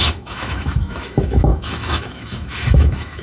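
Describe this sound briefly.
Soft rustling and light taps of hands coiling a rolled, cheese-filled lavash into a greased round baking pan.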